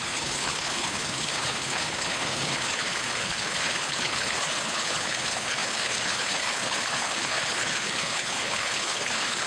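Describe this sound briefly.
Pea-sized hail and rain falling hard, a steady dense hiss of countless small hits on the ground.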